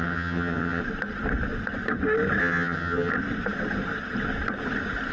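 Water rushing along the hull of a heeled sailboat under way, with wind buffeting the microphone. Several sharp ticks stand out over the steady rush.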